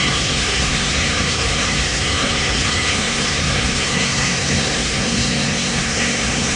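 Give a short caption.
Steady hum and hiss of a powered-up Mazak Integrex 100-IV ST CNC turn-mill lathe running, with a few faint steady tones under the hiss.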